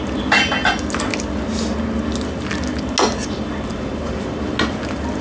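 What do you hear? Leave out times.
A metal ladle clinks and knocks against a steel pot and a ceramic soup bowl as soup is ladled and poured into the bowl, with a trickle of liquid.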